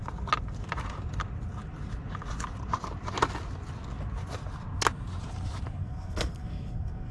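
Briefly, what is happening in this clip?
Wind rumbling on the microphone, with scattered small clicks and rustles of fishing tackle being handled.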